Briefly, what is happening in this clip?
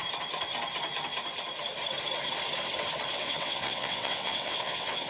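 Metal lathe running while its cutting tool faces the steel surface of a tractor clutch plate.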